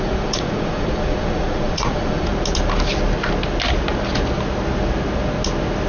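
Computer mouse clicks and keyboard key presses, about a dozen sharp clicks at uneven intervals, the loudest about three and a half seconds in, over a steady low hum.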